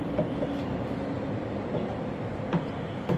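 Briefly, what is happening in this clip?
High-heel footsteps.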